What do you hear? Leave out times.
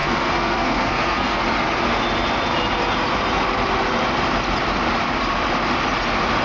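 Automatic gantry bus wash machine running on a city bus: rotating brushes scrubbing the bus body with water, making a steady, unbroken mechanical noise.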